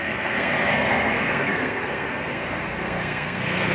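A motor vehicle going by: a steady engine hum and rushing noise that grow louder toward the end.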